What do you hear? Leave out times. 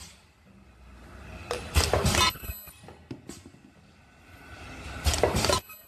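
Semi-automatic ultrasonic tube filling and sealing machine working through its cycle.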